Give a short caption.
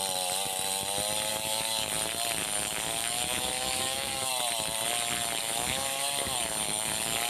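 Chainsaw running under load as it rips lengthwise through a log to saw it into planks, its engine pitch wavering as the chain bites into the wood.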